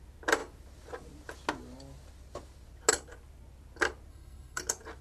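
Silver coins being handled on a counter: about eight sharp, irregularly spaced clicks and clinks as coins are picked up and set down.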